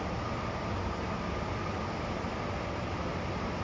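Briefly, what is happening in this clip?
MTR M-Train (Metro-Cammell electric multiple unit) running at steady speed, heard from inside the carriage: an even rumble of wheels and running gear with a steady high whine over it.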